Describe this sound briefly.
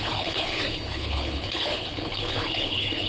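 Metal spatula stirring and scraping a simmering bottle gourd and fish-head curry in an aluminium pot, with scattered clinks and knocks against the pot.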